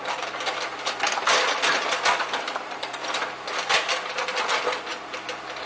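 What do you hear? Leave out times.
A Bobcat E35 mini excavator's diesel engine runs steadily while its bucket prises up paving bricks.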